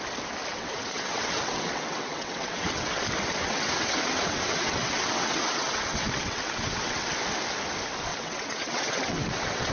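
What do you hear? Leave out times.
Sea washing against the rocks in a steady surf hiss, with gusts of wind buffeting the microphone now and then.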